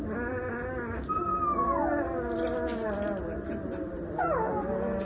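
Twelve-day-old wolfdog puppy whimpering: a run of thin, pitched cries, with a long cry sliding down in pitch about a second in and a shorter, steeper falling cry near the end.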